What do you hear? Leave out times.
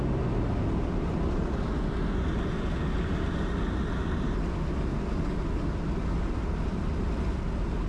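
Road and wind noise inside a turbocharged Acura RSX's cabin at highway speed.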